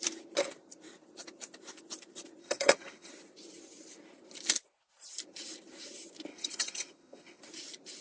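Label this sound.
scissors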